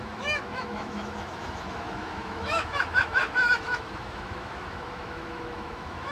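Green-winged macaw calling: one short call about half a second in, a quick run of six or seven short notes around two and a half to three and a half seconds in, and a longer rising-and-falling call near the end.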